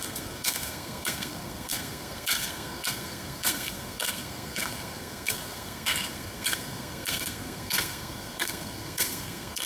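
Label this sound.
tool strikes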